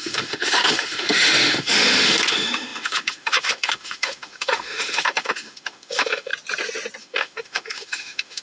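Hard plastic parts of a Mattel WWE Wrekkin Slam N Stack toy forklift being handled and fitted together: irregular clicks, taps and rattles with bits of rustling.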